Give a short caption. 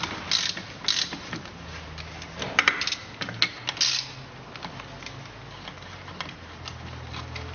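Ratchet wrench clicking in repeated strokes as a socket on an extension spins the loosened front drive-shaft hub nut off.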